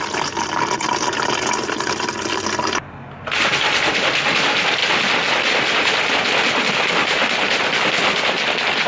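Plastic shaker bottle shaken hard to mix a drink, liquid sloshing and rattling in fast even strokes, with a short pause about three seconds in.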